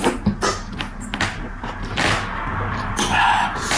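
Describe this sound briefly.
Close-up eating sounds: wet mouth clicks and lip smacks from chewing fufu and okra soup, with fingers squishing the soft fufu in the soup.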